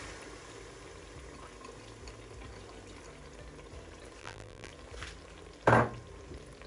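Soaked red lentils (moong and masoor dal) poured from a bowl into hot tomato-onion masala in a pressure cooker, the oily masala sizzling and bubbling steadily around them. A single sharp knock about five and a half seconds in.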